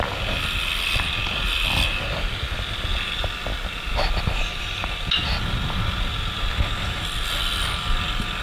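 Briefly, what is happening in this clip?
Electric cattle clippers running with a steady high whine as they clip hair from a cow's hindquarters and tail, with scattered clicks.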